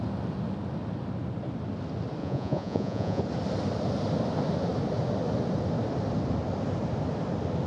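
Wind buffeting the microphone over steady surf washing against the rocks, with two brief knocks about two and a half and three seconds in.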